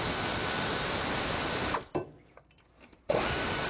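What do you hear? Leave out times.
Power tool spinning a 10 mm socket to unthread the captive valve cover bolts, one after another.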